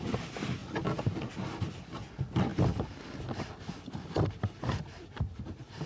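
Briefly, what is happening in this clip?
Irregular rustling and scraping with many short knocks and clicks as a new pleated cabin air filter in a plastic frame is worked and pushed up into its housing behind the dashboard.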